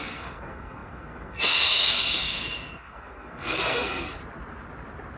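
A woman's breath hissing through her mouth and nose during the Pilates hundred, an abdominal exercise. There are three breaths: a short one at the start, a long loud one about one and a half seconds in, and a shorter one about three and a half seconds in.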